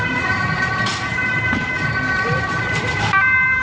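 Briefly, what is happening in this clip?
Dutch emergency-vehicle two-tone sirens, from an ambulance and from police vehicles, stepping back and forth between a high and a low tone. Often two sirens sound at once and overlap.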